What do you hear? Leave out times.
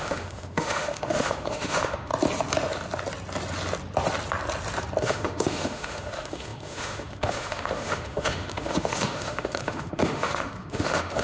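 Crisp Kurkure and Lays chips crunching and crackling, with many sharp, irregular crunches in quick succession.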